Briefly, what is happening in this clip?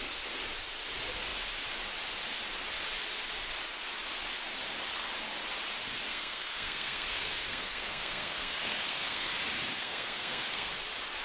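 Pressure washer lance spraying a jet of water onto a car's bodywork, rinsing off the snow-foam pre-wash: a steady hiss of spray.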